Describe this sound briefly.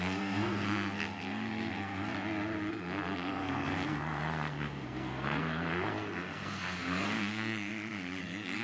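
Motocross race bike engines revving, the pitch rising and falling again and again as the throttle is opened and chopped.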